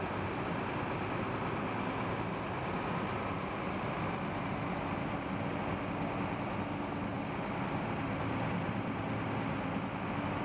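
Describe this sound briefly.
Semi tractor's diesel engine running steadily.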